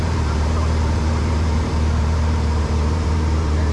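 Single-engine light aircraft's engine and propeller running steadily in cruise, heard inside the cockpit: a strong low hum with a stack of steady tones above it.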